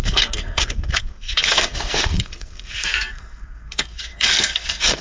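A string of sharp knocks and crunching scrapes, irregular and several a second, the loudest clack about four seconds in.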